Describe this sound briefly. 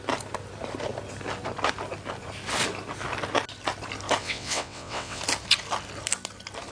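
A man chewing and biting food close to the microphone: rice with chili sambal and raw lettuce and cucumber, with many sharp crunches and wet mouth sounds throughout. A low steady hum sits underneath.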